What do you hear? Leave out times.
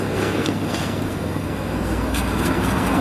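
Japanese kitchen knife carving a hand-held piece of carrot into a plum-blossom shape: faint scraping and shaving of the blade through the carrot with small clicks, two of them sharper, over a steady low hum.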